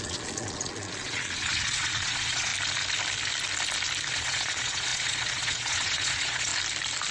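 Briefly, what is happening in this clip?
Marinated chicken pieces frying in hot oil in a wok: a steady sizzle with crackling, over a low hum.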